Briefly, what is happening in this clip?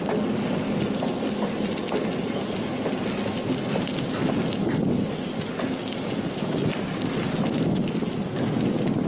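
Wind buffeting the microphone of a moving bicycle rider, over the steady low running of a diesel locomotive alongside, with scattered small clicks and crunches from the tyres on the gravel trail.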